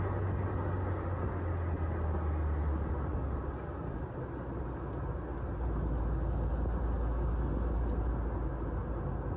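Renault Sport Spider's 2.0-litre four-cylinder engine running as the open-cockpit car drives, with wind and road noise over it. The engine note drops lower about three and a half to five and a half seconds in.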